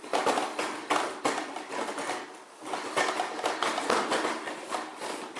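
Booster Robotics T1 humanoid robot's feet stepping and stamping on a wooden floor in quick, irregular knocks and clatter as it catches its balance after being pushed.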